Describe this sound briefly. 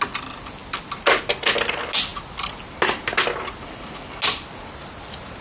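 Wire cutters snipping 14/2 house wire to length: irregular sharp clicks and snaps in three clusters.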